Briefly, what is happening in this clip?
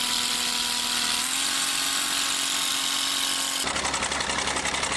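Engine of an old crawler bulldozer running steadily under load while it pushes snow with its blade.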